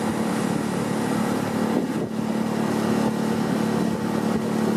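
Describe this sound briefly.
Outboard motor of a rowing coach's launch running steadily at cruising speed, pacing the crew.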